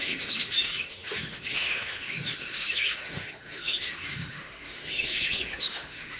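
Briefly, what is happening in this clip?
A flock of caged parrots chirping and chattering, many short high calls overlapping continuously.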